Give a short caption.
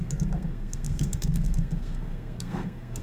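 Typing on a computer keyboard: runs of quick key clicks in short bursts, over a low steady hum.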